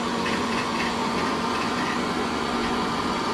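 Apple Macintosh Quadra 950 running with a steady hum and whine from its fan and drive, with a run of soft, irregular ticks in the first half from its hard drive seeking as Mac OS loads.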